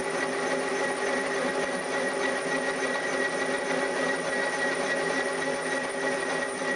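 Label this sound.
milling machine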